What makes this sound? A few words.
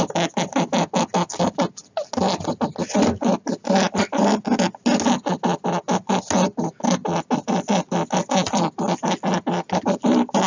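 rabbit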